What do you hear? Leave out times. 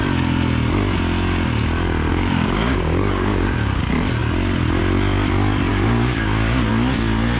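Kawasaki motocross bike's engine, heard on board, revving up and dropping back over and over as the rider accelerates, shifts and rolls off around the track.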